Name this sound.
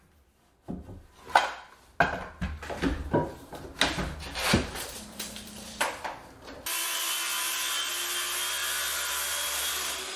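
circular saw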